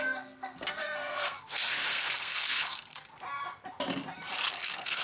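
A chicken clucking in short calls near the start and again a little past three seconds. Between them, water splashes in a metal bowl as a heap of river snails is tipped into it.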